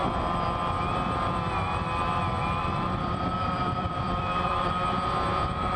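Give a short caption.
DJI Phantom quadcopter's four electric motors and propellers whining steadily in flight, heard from a camera mounted on the drone itself, the pitch wavering slightly as the motors adjust speed.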